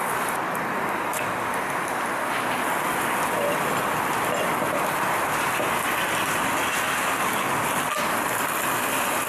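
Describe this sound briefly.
A pancake frying in butter in a nonstick pan, sizzling steadily, with a few sharp clacks of the spatula against the pan.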